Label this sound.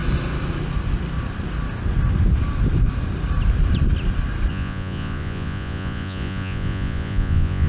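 boat motor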